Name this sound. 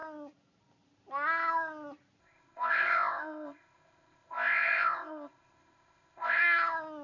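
cat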